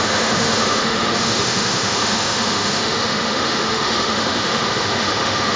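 Hose-fed paint spray gun hissing as it sprays white paint onto a wall, with a steady machine hum underneath. The hiss breaks off briefly about a second in and stops about three seconds in, leaving the hum.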